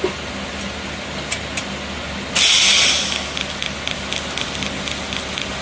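TIG welding arc tacking a steel tube to its tabs. It strikes about two seconds in with a sudden loud hiss, which settles within a second into a quieter, steady hiss.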